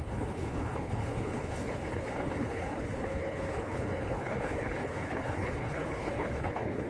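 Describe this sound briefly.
Kintetsu 2800-series electric motor car running, heard from on board: the traction motor and gear whine falls slowly as the train slows.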